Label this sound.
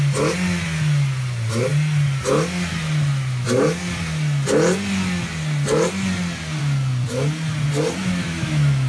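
car engine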